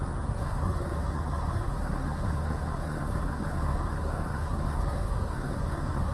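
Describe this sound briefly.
Light single-engine propeller aircraft's engine and propeller droning steadily in cruise, heard from inside the cockpit.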